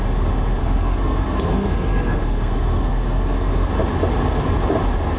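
Steady low rumble of a car driving along a city road: engine and tyre noise of the vehicle carrying the camera, with traffic around it.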